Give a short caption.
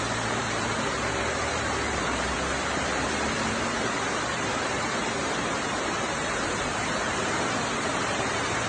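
PET bottle recycling line machinery running: a steady dense noise with a low motor hum that shifts now and then.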